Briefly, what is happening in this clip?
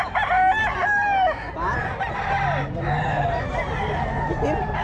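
Several gamecocks crowing and clucking, their calls overlapping with no pause.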